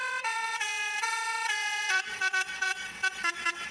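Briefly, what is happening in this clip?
Basuri telolet horn playing a loud, fast tune: a run of stepping notes, some short and clipped and some held, with brief breaks between phrases.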